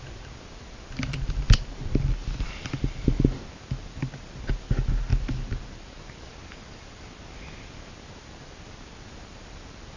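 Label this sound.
computer keyboard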